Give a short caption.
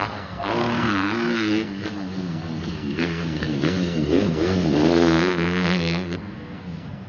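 Motocross bike engine revving hard and easing off again and again, its pitch rising and falling as the throttle is worked, with a couple of abrupt drops in level.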